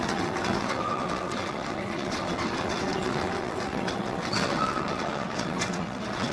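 Carousel running: a steady mechanical rumble with scattered small clicks and clatter.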